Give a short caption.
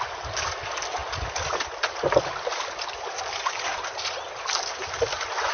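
Water lapping and slapping against the hull of a small outrigger fishing boat, with a steady hiss and many irregular sharp clicks and knocks.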